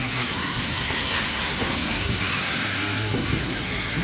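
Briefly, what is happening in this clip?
A Hakodate streetcar running towards the stop on street-running track, its wheels and motor slowly growing louder over the hiss of rain and wet road.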